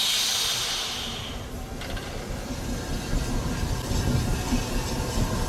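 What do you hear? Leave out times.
Steam locomotive venting steam.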